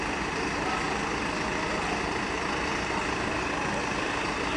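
Engines of the Star and Jelcz fire trucks idling in the station bays, a steady rumble.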